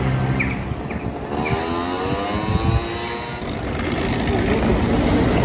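Street ambience with a motor vehicle passing, its engine note rising and then falling in pitch about two seconds in.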